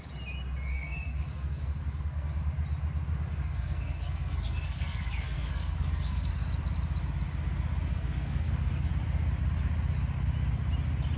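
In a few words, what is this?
wind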